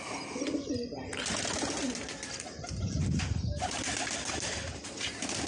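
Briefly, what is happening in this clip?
Domestic pigeons cooing, with deep coos swelling up a couple of times, over a steady patter of small clicks and scratches from the flock pecking and stepping on sandy ground.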